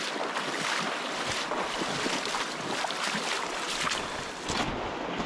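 Wading boots splashing through a shallow, running river in steady strides, about two splashes a second, over the rush of the current.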